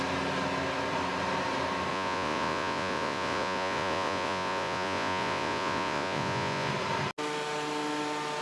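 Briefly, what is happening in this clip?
CNC wood router starting up: the machine noise comes in abruptly a moment in.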